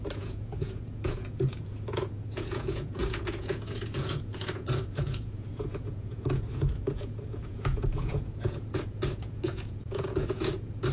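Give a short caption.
Textured 3D jigsaw puzzle pieces being picked up, sorted and set down on a tabletop: irregular light clicks and taps, with a few louder knocks, over a steady low hum.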